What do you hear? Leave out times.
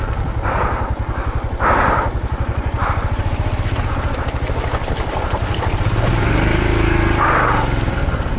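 Motorcycle engine running at low revs as the bike creeps over loose rocks.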